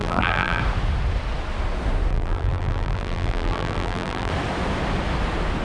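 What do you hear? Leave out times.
Ocean surf washing and breaking against rocks, with wind rumbling on the microphone.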